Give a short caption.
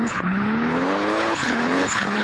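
Toyota 2JZ-GTE twin-turbo straight-six in a drifting Nissan S13, revved hard over and over, its pitch rising and dropping back again and again.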